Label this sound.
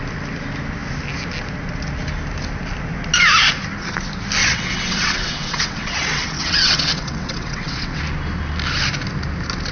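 cat claws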